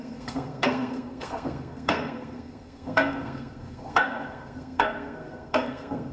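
Old hand-operated shell-supply (ammunition hoist) mechanism working: a string of loud metal clanks about a second apart, each with a short ringing tail, as its parts and little doors move.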